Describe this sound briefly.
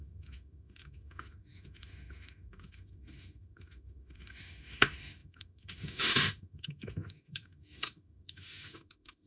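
Small screws being driven by hand with a screwdriver into a model's frame: scattered light clicks and scraping.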